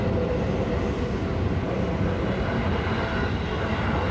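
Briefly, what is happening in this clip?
Japanese level crossing bell ringing in a steady repeated clang as an electric commuter train passes.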